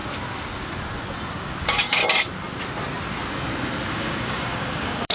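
Steady street traffic noise with a quick cluster of kitchenware clinks about one and a half seconds in; the sound cuts out abruptly for an instant near the end.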